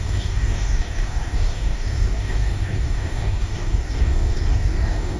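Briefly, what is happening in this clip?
Low, unsteady wind rumble on the microphone, with faint bird chirps and a thin high tone above it.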